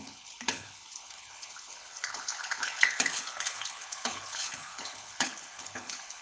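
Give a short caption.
Gulab jamun dough balls frying in hot oil in a black wok as more are pushed in off a steel plate with a slotted steel spoon.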